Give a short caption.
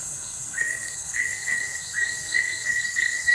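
Tropical forest ambience: a steady high-pitched insect drone, with two long runs of quick, evenly repeated chirps.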